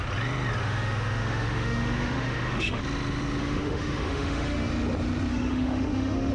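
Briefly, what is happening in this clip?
Royal Enfield Interceptor 650's parallel-twin engine pulling hard on the road.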